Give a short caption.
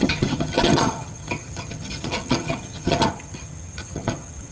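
Small metal mounting brackets clinking, tapping and scraping against a car's front sheet metal as they are held up and shifted into place: irregular sharp clicks and knocks.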